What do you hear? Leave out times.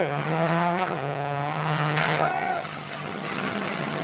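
Subaru Impreza WRX STI rally car's turbocharged boxer four-cylinder engine pulling hard through the gears, its revs climbing and dropping with each shift and lift, with a few sharp cracks between shifts.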